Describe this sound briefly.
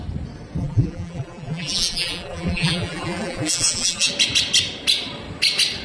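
Cucak jenggot (grey-cheeked bulbul) giving harsh, sharp 'besetan' calls in short bursts.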